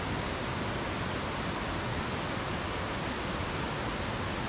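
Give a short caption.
Waterfall in heavy monsoon flow: white water pouring and cascading over rock in a loud, steady rush.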